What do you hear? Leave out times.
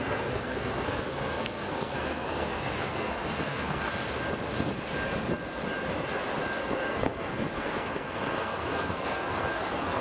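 Double-stack intermodal freight train's container-laden well cars rolling past at speed: a steady rumble and rattle of steel wheels on the rails, with a thin steady high ringing tone running through it.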